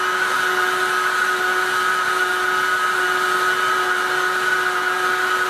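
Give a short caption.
Handheld hot-air gun with a narrow nozzle blowing steadily, its fan motor giving a constant whine over a hiss of air as it heats the plastic intake mesh to soften it.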